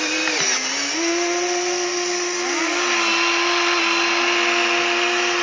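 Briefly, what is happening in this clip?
Radio-controlled Huina toy excavator's small electric motors whining as the boom, arm and bucket move, the pitch dipping and shifting each time a motion starts, stops or changes.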